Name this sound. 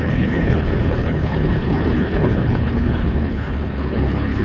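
ATV engine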